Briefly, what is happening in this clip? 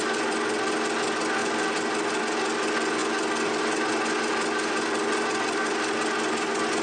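Giddings & Lewis horizontal boring mill taking a milling cut along the cast iron shaper casting, the spindle and cutter running with a steady pitched hum and cutting noise that does not change.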